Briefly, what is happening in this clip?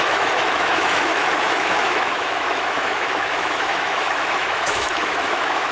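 Running water with a steady rush like a brook.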